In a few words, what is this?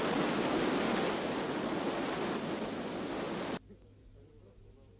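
wind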